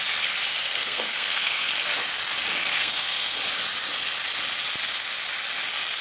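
Chunks of greater yam (kham alu) frying in hot mustard oil in a metal kadai: a steady sizzle as they are stirred and turned with a metal spatula.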